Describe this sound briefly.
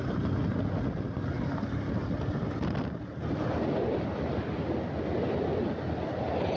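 Wind buffeting the microphone over the steady rumble of an open vehicle riding along a road.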